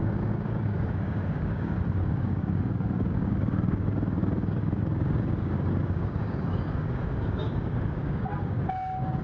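Dense road traffic, mostly small motorcycle engines with some cars, running in a steady drone as it moves across a railway level crossing. A short horn beep sounds about eight and a half seconds in.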